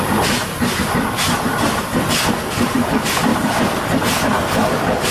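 Real steam locomotive running, chuffing about twice a second over a steady hiss of steam.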